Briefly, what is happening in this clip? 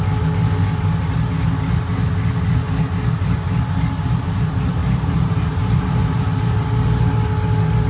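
A pickup's 416 V8 running steadily at idle.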